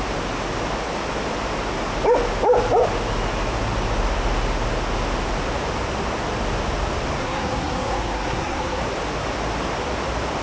burg/wupper, mühlendamm: wehr - the city, the country & me: weir
weir of the formerly "kameralmühle", barking dog
the city, the country & me: july 24, 2012